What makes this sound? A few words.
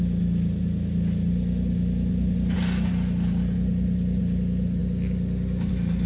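car engine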